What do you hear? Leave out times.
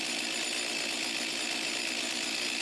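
Stihl MS 362 two-stroke chainsaw running steadily.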